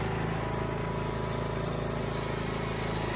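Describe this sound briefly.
Husqvarna YTH 2042 riding lawn mower engine running steadily.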